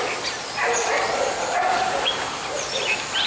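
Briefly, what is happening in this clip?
Red-whiskered bulbuls calling: a steady stream of short chirps and warbled, gliding whistles.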